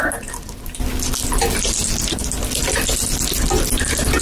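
Wet splashing and crackling as live ice gobies and their water slide out of a stainless mesh strainer onto a plate. It starts about a second in and carries on as a steady watery pour full of small wet clicks.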